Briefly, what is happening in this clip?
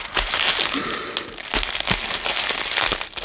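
Bubble-wrap packaging crinkling and crackling as it is held down and slit open with a craft knife, with scattered sharp clicks.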